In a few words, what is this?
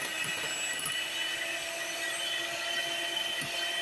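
hand mixer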